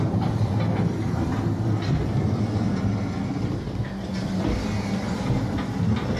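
A steady mechanical rumble with a low hum and scattered clicks and knocks.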